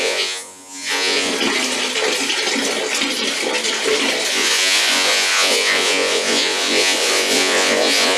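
Water splashing and sloshing in a plastic tub as a toddler's hands slap and paddle in it, dropping away briefly about a second in and growing louder about five seconds in.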